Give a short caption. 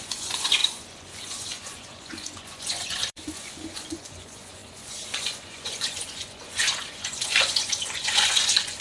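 Water from a handheld salon shower sprayer running over long hair and splashing into a shampoo basin, with hands working through the wet hair.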